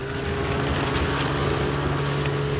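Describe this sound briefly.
Hovercraft running across snow-covered ice.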